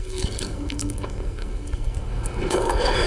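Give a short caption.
Close-miked wet chewing and lip-smacking of a person eating curry and rice by hand, with many irregular clicky mouth noises, and fingers squishing through oily curry and rice.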